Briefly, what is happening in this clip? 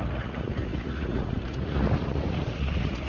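Wind buffeting the microphone of a mountain bike rider's camera, with low rumble, as the bike descends a dirt trail.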